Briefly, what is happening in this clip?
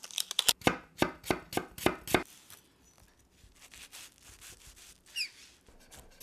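Tofu strips sizzling in hot olive oil in a frying pan.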